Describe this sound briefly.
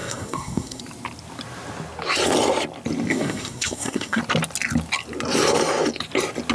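A person slurping and chewing cold spicy naengmyeon noodles dipped in broth, close to the microphone, with wet mouth clicks and smacks throughout.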